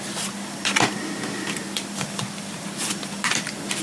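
Tarot cards being handled and laid down on a cloth-covered table: a handful of faint, light clicks and taps, the loudest about a second in.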